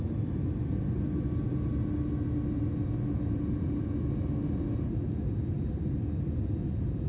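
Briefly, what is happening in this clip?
Jet airliner cabin noise heard from a seat over the wing: a steady, loud rush of engines and airflow during the descent.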